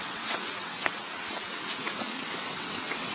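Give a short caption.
Footsteps on a paved roadside sidewalk, with cars passing on the road alongside.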